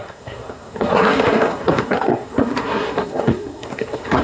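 Cardboard box being handled and its packing tape cut open with a small blade: rustling and scraping of cardboard and tape, with several sharp clicks and one louder knock near the end.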